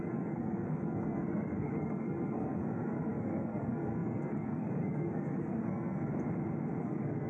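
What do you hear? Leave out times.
Steady cabin noise inside a Boeing 777-300ER on its approach to land: the drone of its GE90 engines mixed with air rushing past the fuselage, even and unchanging.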